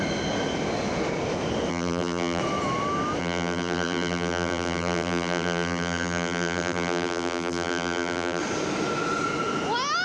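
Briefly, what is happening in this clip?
New York City subway train at a platform.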